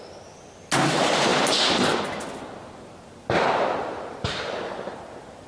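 5.56 AR-15 rifle with a 16-inch heavy barrel firing: a sharp shot about half a second in that rings out and fades over a couple of seconds, a second shot about two and a half seconds later, and a fainter bang about a second after that.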